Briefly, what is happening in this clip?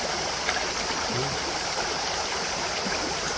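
Shallow mountain stream running over boulders and pebbles, a steady, even sound of flowing water.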